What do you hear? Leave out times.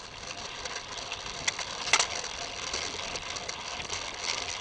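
Mountain bike rolling over a rough dirt trail, heard through an action camera mounted on the bike: a steady rattle and ticking of the bike's parts over the ground, with occasional sharp knocks at bumps.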